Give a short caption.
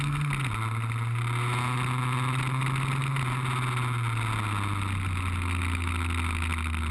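Two-stroke Lambretta RB20 scooter engine under way.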